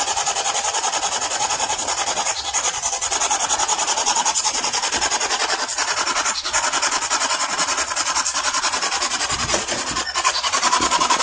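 Spirit box sweeping through radio frequencies, playing a steady, rapidly chopped hiss of radio static through a loudspeaker.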